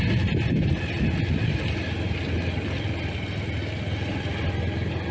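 Engine of a moving vehicle running steadily while driving, with a few brief louder bumps in the first second or so.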